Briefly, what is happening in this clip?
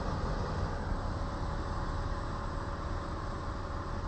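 Single-engine light aircraft's piston engine and propeller running steadily in cruise, heard from inside the cockpit as an even drone with a constant hum.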